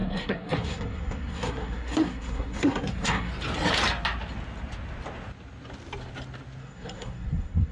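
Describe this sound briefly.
Hand ratchet clicking as bolts are worked loose on an air-cooled VW engine during removal.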